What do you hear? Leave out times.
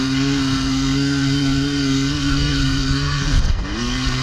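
Dirt bike engine revving up and down as the bike is ridden, its pitch rising and falling with the throttle.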